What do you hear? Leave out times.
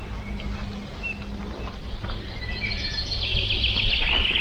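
Forest birds singing.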